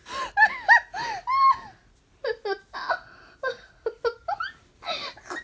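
Young girl giggling in short high bursts, with a brief pause about one and a half seconds in before more giggles.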